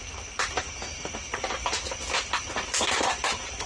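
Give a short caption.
Crinkling and rustling of a packaging pouch being handled and opened by hand, in irregular bursts with crisp crackles.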